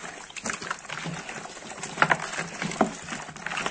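Hands mixing cleaned, salted roach in a plastic basin: wet fish squelching and slapping against each other and the bowl in a run of quick, irregular pats and clicks.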